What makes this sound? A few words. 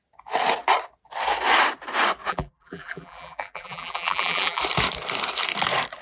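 paper packing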